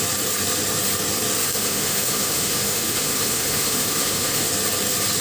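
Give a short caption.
Onion-tomato masala sizzling steadily in a pan.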